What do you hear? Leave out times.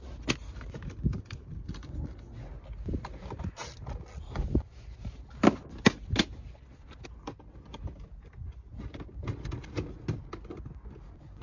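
Plastic interior trim and the glove box of a car's dashboard being handled and clipped back into place: irregular clicks and knocks.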